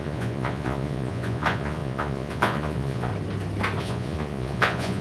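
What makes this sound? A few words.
tumble dryer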